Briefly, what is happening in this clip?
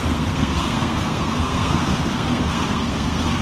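Freight train passing close by.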